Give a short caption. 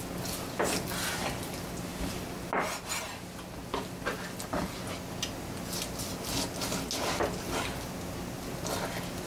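Kitchen knife slicing green peppers on a plastic cutting board.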